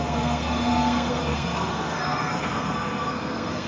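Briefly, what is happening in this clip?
Busy city road traffic.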